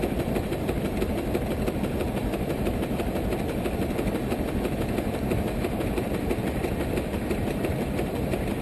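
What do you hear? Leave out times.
110 hp Case steam traction engine running steadily with a rapid, even exhaust beat from its stack, working against a belt brake.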